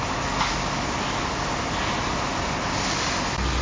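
Steady rushing noise of a structure fire being fought: hose streams spraying and fire apparatus running. A deeper hum joins near the end.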